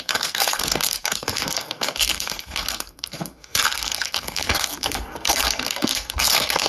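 Plastic wrapper of a 2008-09 Fleer basketball card pack being torn open and crinkled by hand, a dense crackling. A brief pause a little before three seconds in, then a sharp crack and more crinkling as the clear plastic around the cards is pulled away.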